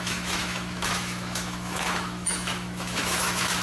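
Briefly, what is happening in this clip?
Soft rustling and a few light taps as a fabric tripod carrying bag and its strap are handled, over a steady low hum.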